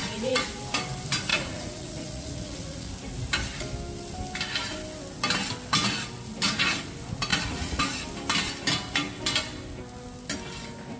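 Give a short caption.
Metal spatulas scraping and clanking against a large flat frying pan, in quick irregular strokes, as fried hoy tod (crispy shellfish and bean-sprout pancake) is scooped off onto a tray and the pan is scraped clean. Leftover oil sizzles underneath.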